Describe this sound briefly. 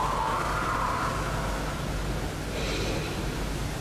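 A woman's Pilates breathing.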